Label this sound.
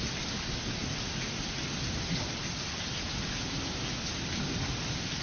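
rain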